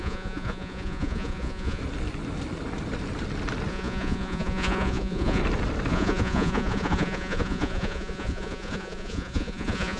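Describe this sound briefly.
A mountain bike being ridden on dirt trail: steady wind rush over the microphone and tyre rumble, swelling louder a couple of times.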